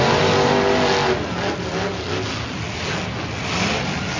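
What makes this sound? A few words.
car engine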